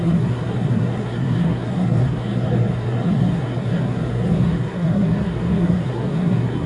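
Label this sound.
refrigeration compressor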